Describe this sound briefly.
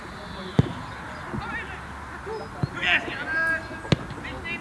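Indistinct shouts and calls of players across a football pitch. A few sharp thuds of a football being kicked stand out.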